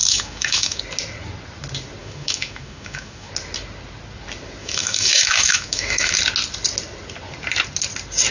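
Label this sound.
plastic bag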